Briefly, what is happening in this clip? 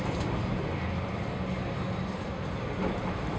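A passenger ferry's engines running with a steady low drone, heard aboard under way, over an even rushing noise.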